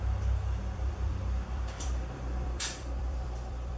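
Caulking gun squeezing out a continuous bead of PU silicone onto a stainless steel sink bowl: a few short clicks from the gun and nozzle on the steel, the sharpest just before three seconds in, over a steady low hum.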